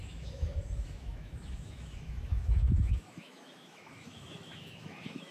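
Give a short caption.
Outdoor ambience of small birds chirping repeatedly over a low rumble.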